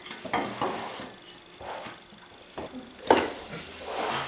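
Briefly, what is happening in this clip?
Steel-plate and timber drum frame being handled and shifted: a series of separate metallic clanks and knocks with a short ring.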